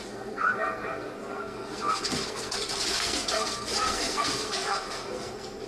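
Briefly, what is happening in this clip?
Dog barking at intervals as it runs an agility course, over steady arena background noise and voices, played back through a television's speaker.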